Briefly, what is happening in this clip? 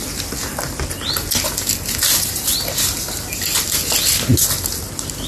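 Goats' hooves giving faint, scattered clicks and scrapes on concrete and tree bark.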